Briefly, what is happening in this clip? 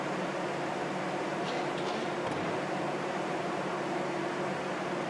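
A vehicle warning chime beeps steadily with a few clicks.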